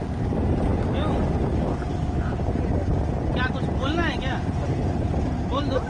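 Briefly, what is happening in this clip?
Motorboat engine running steadily, with wind buffeting the microphone. Faint voices come through now and then.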